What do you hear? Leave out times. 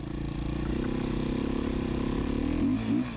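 Beta 500RR dirt bike's single-cylinder four-stroke engine running under way, its pitch climbing and falling repeatedly as the throttle is worked and gears change.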